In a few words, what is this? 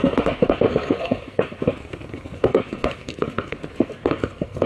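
paintball marker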